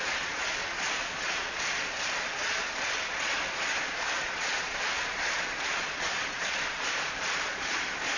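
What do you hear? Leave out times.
Concert hall audience applauding.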